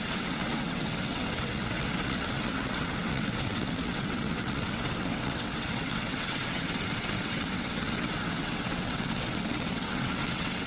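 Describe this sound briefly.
AgustaWestland HH-101A Caesar helicopter running on the ground with its rotors turning. Its three turboshaft engines and rotors make a steady, unchanging noise.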